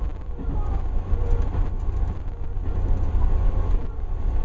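JR 383 series electric express train running along the track, heard from inside the front car: a steady low rumble of wheels and running gear, with faint whining tones drifting in pitch.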